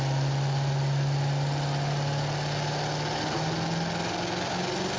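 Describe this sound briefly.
Chevrolet Duramax diesel engine of a pulling pickup dragging a weight-transfer sled.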